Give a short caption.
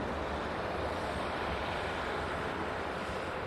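Diesel engines of a Volvo EC480D L crawler excavator and a Mercedes-Benz Actros tipper truck running steadily while the excavator loads the truck.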